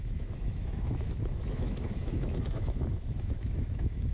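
Wind buffeting a mountain bike's handlebar-view camera microphone at speed, over the rumble of knobby tyres rolling down a dry dirt trail, with frequent small rattles and clicks from the bike over the bumps.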